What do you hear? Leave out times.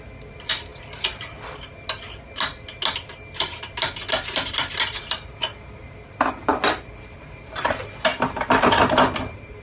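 Ratchet wrench clicking in quick runs as its handle is swung back and forth on a part clamped in a vise.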